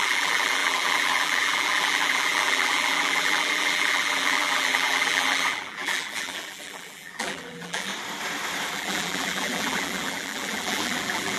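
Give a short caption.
Brother industrial programmable sewing machine running at full speed through a stitching cycle.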